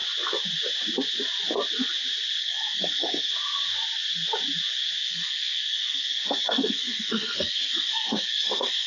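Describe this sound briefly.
A steady high-pitched drone of insects runs throughout.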